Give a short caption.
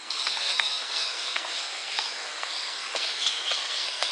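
Birds twittering in a dense, rapid chatter of high chirps over a steady outdoor hiss.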